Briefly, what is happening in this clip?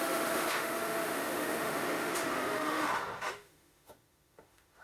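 Lagun vertical milling machine's spindle running with a fly cutter, a steady machine noise with a few fixed tones.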